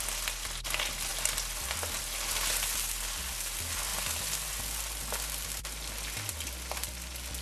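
Small Guyana black shrimps frying in hot oil in a wok: a steady sizzle with fine crackling as they are stirred with a wooden spatula, with a couple of sharp clicks.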